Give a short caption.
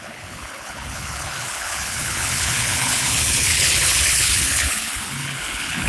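Cars driving past one after another on a snowy street.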